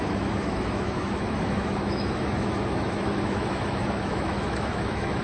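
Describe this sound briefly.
Diesel tractor engines and a hydraulic cane-unloading tipper ramp running steadily: a constant drone with a low hum.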